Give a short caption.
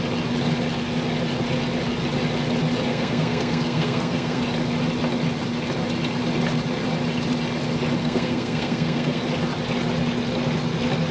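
Electric motor of a commercial flour-and-dough machine running steadily.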